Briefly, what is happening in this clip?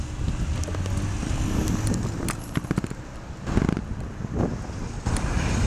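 Ride noise from a handlebar-mounted camera on a moving bicycle.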